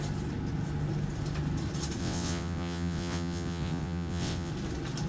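Steady low hum of the ship's machinery, with intermittent crinkling rustles of an aluminized fire-proximity suit as its front is fastened, and a sharp click near the end.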